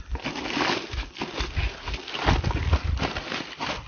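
Cardboard shipping box being unpacked by hand: packing tape cut and pulled off, cardboard flaps and bubble wrap rustling and crinkling, with irregular small clicks and crackles.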